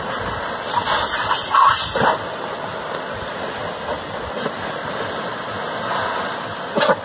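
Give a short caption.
Garden hose spray nozzle hissing out a fine mist of water, swelling into louder surges several times.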